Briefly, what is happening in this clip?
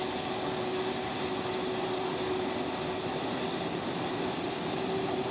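Boeing 757-200's turbofan engines running steadily at idle: a continuous jet roar with a high whine and a lower hum running through it.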